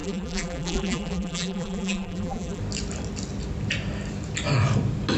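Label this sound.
chewing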